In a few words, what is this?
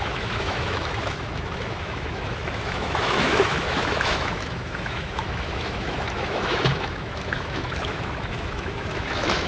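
water waves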